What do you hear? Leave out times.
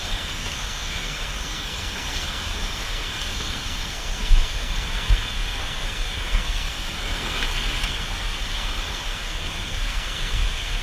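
Steady rush of water below the dam, with wind on the microphone rumbling underneath.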